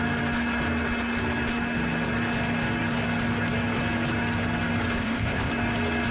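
A small electric motor running steadily: a constant hum under an even hiss, with no change in speed.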